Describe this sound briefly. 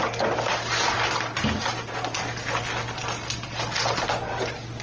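Small plastic toy figures clicking and rattling as they are handled and set into a clear plastic compartment case, in many quick irregular clicks, over a steady low hum.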